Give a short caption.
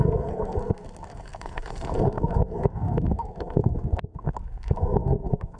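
Muffled underwater rumble and gurgling of water moving around a camera in a waterproof housing as the diver swims, with frequent small knocks and clicks.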